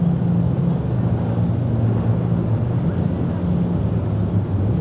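Twin Mercury 350 outboard engines on a Mako center-console boat running at speed through rough water, a steady low engine drone under a hiss of wind and rushing water.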